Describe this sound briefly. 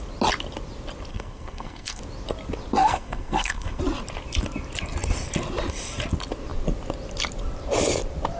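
Close-up eating sounds of someone chewing and slurping cheesy Samyang carbonara noodles, with wet mouth noises and scattered sharp clicks.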